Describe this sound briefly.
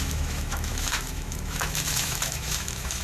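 Plastic bubble wrap crinkling and rustling as a wrapped package is slit open with a small knife and handled.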